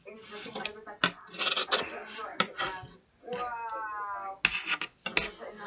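Metal wire coat hanger being bent and twisted by hand, the wire clicking and scraping in a series of short, sharp knocks.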